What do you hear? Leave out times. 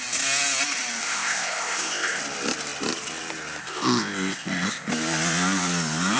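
Motocross dirt bike engines revving up and down repeatedly as they are ridden hard round a dirt track, the pitch rising and falling with each burst of throttle.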